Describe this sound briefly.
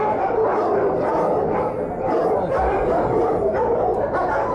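Shelter dogs barking, many barks overlapping with hardly a break, loud and echoing in a kennel block of metal runs and hard floors.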